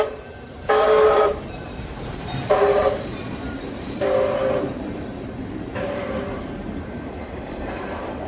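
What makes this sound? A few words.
steam train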